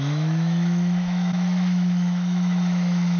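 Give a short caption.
Small corded electric sander, fitted with a rubber pad and a cloth wetted with surgical spirit, running steadily while it rubs sticky sticker adhesive off a caravan's side panel.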